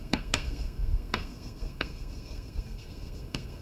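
Chalk writing on a blackboard: faint scratching, broken by a handful of sharp taps as the chalk strikes the board.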